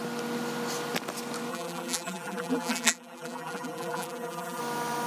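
Steady electrical hum of mains-powered bench equipment, heard as several steady tones together, with a few sharp clicks, played back sped up with the time-lapse; the tones stop near the end.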